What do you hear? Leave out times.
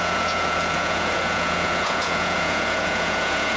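Automatic lathe running while it turns pickup screws and slugs under a flood of cutting oil: a steady mechanical whir with a few steady whining tones.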